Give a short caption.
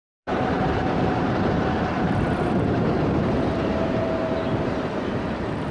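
EMD diesel locomotive of Transnet Class 35-800 (ex-Queensland 2170 class) running as it approaches slowly, hauling a coal train, with a steady engine rumble and rolling-stock noise.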